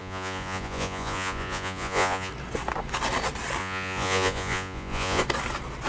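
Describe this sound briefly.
Foam costume piece being sanded: faint, irregular scratchy rubbing strokes, with no power tool running.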